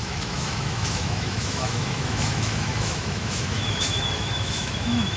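Steady low rumble of road traffic, with a thin high squeal in the last couple of seconds.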